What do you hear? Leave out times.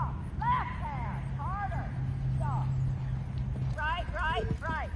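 Hoofbeats of horses cantering over sand arena footing, with voices in the background.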